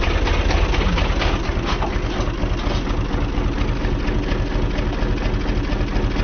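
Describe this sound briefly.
Universal U445 DT tractor's four-cylinder diesel engine running steadily, with a dense, even knock of its firing strokes.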